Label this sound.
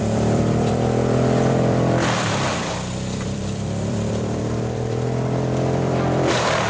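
woodchipper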